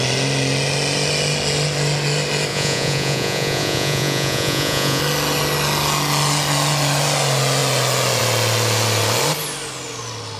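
John Deere altered farm tractor's turbocharged diesel engine running flat out under load as it pulls a weight sled, with a high whine over the engine note that slowly drops in pitch. Just before the end the throttle is shut and the engine sound falls off suddenly, the whine winding down, marking the end of the pull.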